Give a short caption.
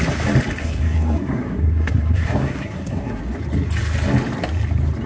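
Wind buffeting the microphone aboard a small boat on the water, an uneven low rumble in gusts with a hiss of water and air above it.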